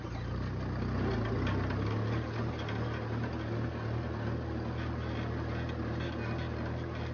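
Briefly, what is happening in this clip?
Kubota M6240 tractor's diesel engine running steadily under load as it pulls a disc plough through dry soil.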